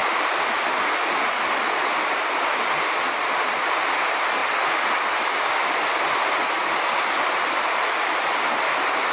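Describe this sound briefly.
Heavy rain falling steadily on coconut palm and banana leaves, a dense, even hiss that does not let up.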